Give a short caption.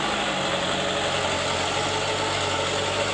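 Diesel engine of a loaded Mitsubishi Fuso truck running slowly under load as it crawls past on a rough uphill road.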